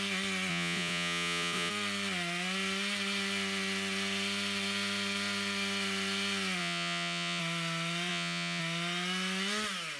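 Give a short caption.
Two-stroke chainsaw at full throttle cutting through a log.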